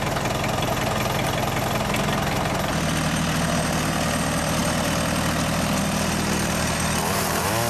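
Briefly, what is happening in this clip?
Two-stroke chainsaw cutting into a tree trunk, its engine pitch repeatedly dropping as it bogs in the cut and rising again as it revs free.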